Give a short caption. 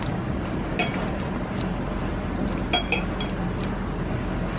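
Metal cutlery clinking against a ceramic bowl during eating: a handful of sharp clinks.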